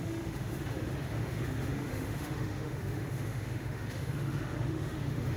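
Street ambience: a steady low rumble of road traffic with indistinct voices from a gathered crowd.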